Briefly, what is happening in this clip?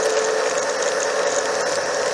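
Steady whirring rattle of a garden-scale model freight train running slowly, heard up close from on board: the locomotive's geared motor and the wheels rolling on the rails.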